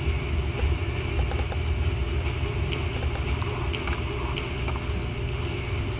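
A few scattered, irregular clicks at a computer, keys and mouse buttons, some in quick little runs, over a steady low hum.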